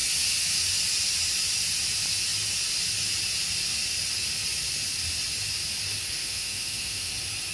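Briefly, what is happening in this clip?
Noxxa electric pressure cooker venting steam through its pressure-release valve to let the pressure out after cooking. Two short spurts come first.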